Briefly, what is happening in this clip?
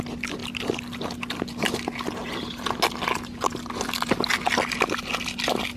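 Piglets rooting and chewing with their snouts in the dirt.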